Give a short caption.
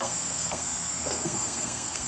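Steady, high-pitched chirring of insects, with a few faint clicks and taps of brass fittings being handled as a refrigerant gauge hose is screwed onto a service valve.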